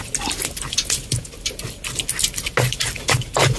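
Stone pestle (ulekan) crushing and grinding a wet chili and shrimp-paste sambal in a stone mortar (cobek): irregular soft squishes and knocks of stone on stone.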